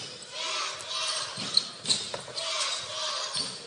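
A basketball being dribbled on a hardwood court, a few single bounces about half a second apart, over the murmur of an arena crowd.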